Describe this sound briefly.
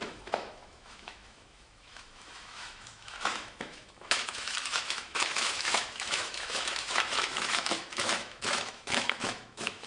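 A sheet of paper being crumpled and crinkled in the hands.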